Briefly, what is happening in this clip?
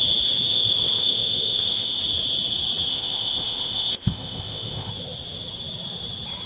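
A steady chorus of night insects, crickets trilling without a break on two high pitches, one very high.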